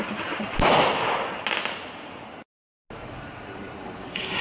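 Consumer firework rocket bursting with one sharp, loud bang about a second in, which echoes briefly and is followed by a few quick crackling pops. After a cut, a short hiss rises near the end.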